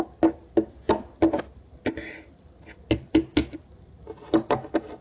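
Toy wolf figurines knocked and hopped along a wooden tabletop: a run of sharp knocks, roughly three a second, in several bursts, with a short scrape a little past one and a half seconds in.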